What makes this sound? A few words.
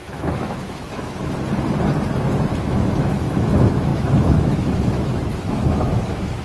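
thunder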